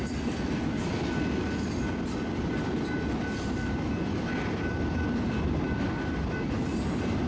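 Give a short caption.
Double-stack intermodal freight train rolling past: a steady loud rumble of wheels on rail, with clicks as the wheels cross rail joints and a thin, steady squeal from the wheels.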